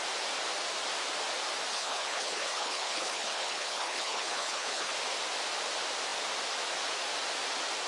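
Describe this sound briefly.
Steady rush of white water pouring over Brooks Falls, the low rock-ledge waterfall on the Brooks River, an even hiss-like sound with no breaks or changes.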